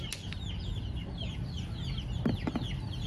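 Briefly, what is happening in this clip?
Chickens clucking.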